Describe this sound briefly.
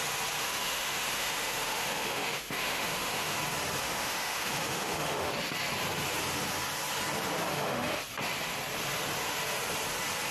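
Carpet-cleaning extraction wand drawn across carpet: the steady, loud hiss of its suction pulling water and dirt from the pile.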